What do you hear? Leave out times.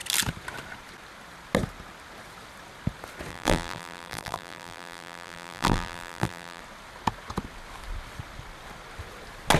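An axe splitting firewood on a chopping block.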